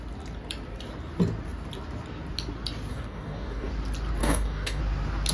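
Eating with the hands: fingers mixing rice and curry on metal plates, with chewing and scattered small clicks and taps. A soft thump about one and a half seconds in is the loudest sound, with two sharper clicks near the end.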